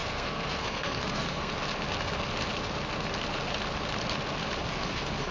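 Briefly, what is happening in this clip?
Steady rush of whitewater pouring over McDonald Falls on McDonald Creek.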